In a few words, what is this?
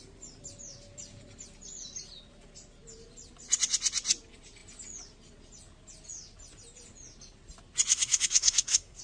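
songbird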